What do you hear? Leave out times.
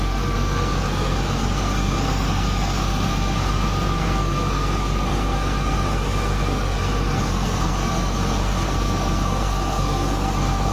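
Belt-driven wheat thresher running steadily: a continuous mechanical drone with a thin steady whine.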